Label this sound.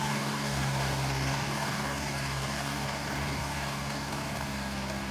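backhoe loader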